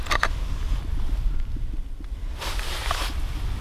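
Wind buffeting the microphone, a steady low rumble, with a few sharp clicks in the first half second and a short hiss about three seconds in.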